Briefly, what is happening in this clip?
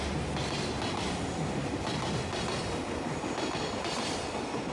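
Container freight wagons running through at speed, their wheels clattering rhythmically over the rail joints.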